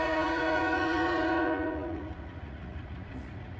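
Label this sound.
train horn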